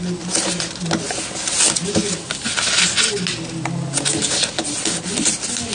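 A square of origami paper being folded by hand: irregular rustling and short sharp crackles as the creases are pressed flat.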